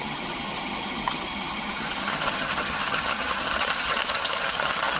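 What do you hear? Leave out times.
Portable gas canister camping stove burner running with a steady hiss under a steel mug.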